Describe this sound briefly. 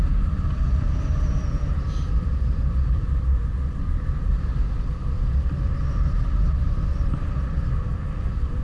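Steady low wind rumble buffeting the camera microphone of a paraglider in flight, with a faint, slowly wavering hum underneath.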